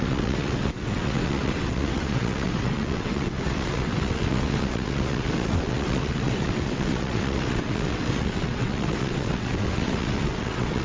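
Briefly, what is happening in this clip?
Steady rush of wind on the microphone of a Vespa scooter riding at speed, with the scooter's running noise beneath.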